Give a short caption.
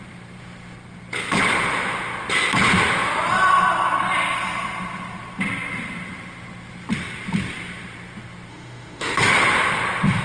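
Squash rallies in an enclosed court.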